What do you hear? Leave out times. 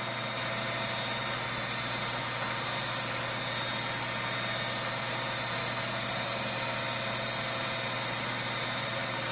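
Bridgeport vertical mill's 1 HP three-phase motor and spindle running steadily with no cut: a constant hum with a high whine.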